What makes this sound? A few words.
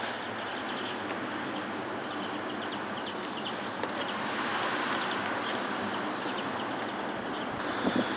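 songbird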